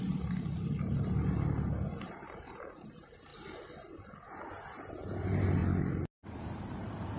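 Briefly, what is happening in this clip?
Four-stroke Honda GX string trimmer running while cutting grass, its engine rising and falling in speed several times.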